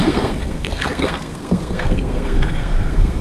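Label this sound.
kayak paddle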